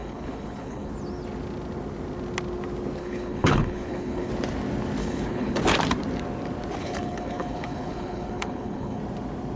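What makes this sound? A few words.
knock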